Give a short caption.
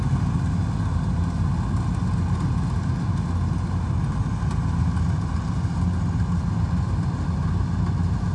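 Kubota DC-95 rice combine harvester's diesel engine running steadily as the machine travels away, its drone fading slightly.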